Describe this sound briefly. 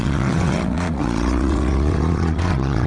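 Harley-Davidson 2017 Street Glide's Milwaukee-Eight V-twin running through a prototype set of SVT Boneshakers exhaust. It is revved hard several times, the pitch climbing and falling with each rev, with a deep, loud exhaust note.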